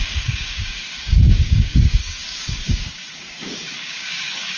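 Steak sizzling on hot grill grates, a steady hiss, with a few low thumps between about one and a half and three seconds in.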